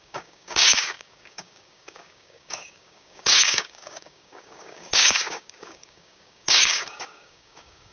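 Four shots from a Marlin Papoose semi-automatic .22 LR rifle, fired at an unhurried pace about two seconds apart, each a sharp crack that trails off briefly.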